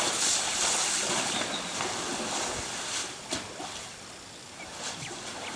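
An African elephant moving about in a shallow mud wallow: scattered wet splashes and soft thuds over a steady outdoor hiss.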